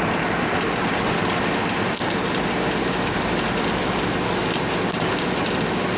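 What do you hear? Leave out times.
Steady engine and road noise inside a moving van's cabin, a constant drone.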